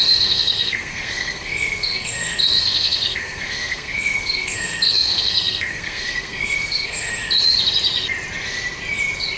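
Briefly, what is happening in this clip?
Birdsong.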